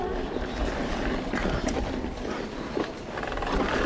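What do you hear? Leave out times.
Mountain bike ridden along a dirt and gravel trail: tyres rolling over the ground, with the bike rattling and a few sharp knocks over bumps, and wind on the microphone.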